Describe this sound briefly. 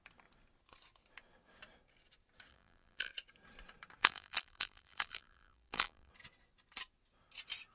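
Scattered clicks, taps and light rustles of plastic model-kit parts and hobby tools being handled, with a few sharp clicks.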